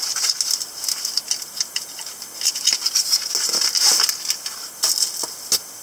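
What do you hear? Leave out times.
Black nylon knife pouch being handled and opened.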